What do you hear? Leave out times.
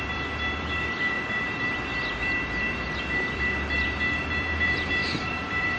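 A train at a grade crossing.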